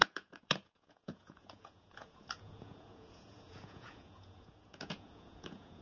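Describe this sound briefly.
Plastic toy kitchen pieces clicking and knocking as they are handled and pressed into place: pink plastic burner grates being fitted onto a toy stove's white plastic top.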